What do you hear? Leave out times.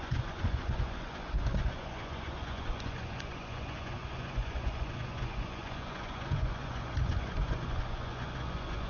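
A steady mechanical hum, like a motor or fan running, with a handful of scattered short knocks and clicks.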